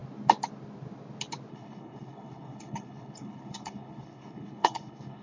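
Computer mouse button clicking, a series of short sharp clicks, mostly in quick pairs about once a second, over a faint low hum.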